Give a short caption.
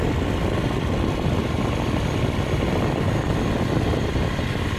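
Motor scooter riding noise: small engines running steadily along with wind and road noise.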